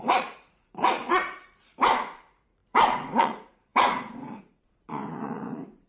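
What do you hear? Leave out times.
A Shih Tzu puppy barking repeatedly: about thirty short, sharp, high barks, some single and some in quick runs, with brief pauses between bouts.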